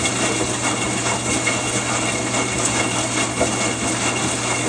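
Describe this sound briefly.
Samsung WF45N5300AW front-load washer running, its drum tumbling with water inside: a steady motor hum under the swish and splash of the water.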